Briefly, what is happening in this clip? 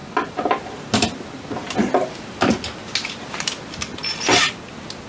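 Cordless drill-driver backing screws out of an aluminium cover panel.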